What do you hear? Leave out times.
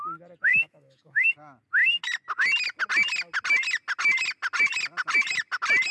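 Grey francolin calling: a few separate rising notes.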